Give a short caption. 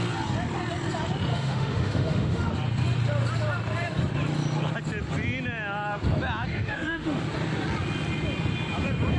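Several motorcycle engines running at riding speed, with people shouting over them.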